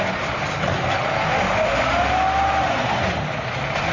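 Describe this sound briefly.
Automated side-loader garbage truck, LNG-fuelled, its engine revving up and down repeatedly as the hydraulic arm lifts and empties curbside carts.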